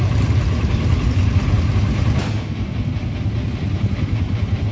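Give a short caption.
Quad bike engines idling and running with a steady low rumble.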